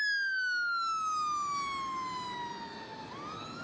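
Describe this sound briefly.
Scania P280 fire engine (rescue pump) running with its diesel engine, the engine growing louder as it moves off.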